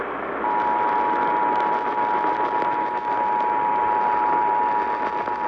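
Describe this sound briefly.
Emergency Alert System tones from a Sangean CL-100 radio's speaker on AM. First come two short bursts of the SAME data header's two-tone warble.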